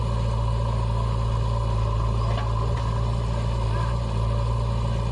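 Diesel engines of a JCB 3DX backhoe loader and a Tata tipper truck running steadily, a loud, even low drone.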